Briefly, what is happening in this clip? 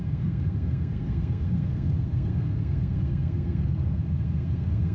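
Airliner jet engines heard from inside the cabin, spooling up to takeoff thrust.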